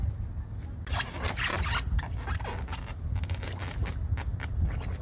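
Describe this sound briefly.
Breath blown in hard puffs into a large water-filled balloon.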